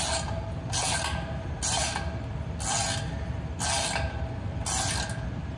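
14 mm ratcheting combination wrench turning the nut down on a 3/8-inch concrete wedge anchor bolt, giving a short burst of ratchet clicks on each return swing, about once a second.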